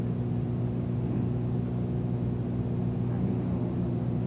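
Steady low hum with several evenly spaced tones, under tape hiss, from a slow-speed 1962 reel-to-reel field recording in a pause between voices.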